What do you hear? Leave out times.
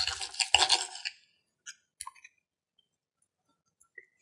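Knife and fork cutting a bite of stuffed chicken breast on a plate.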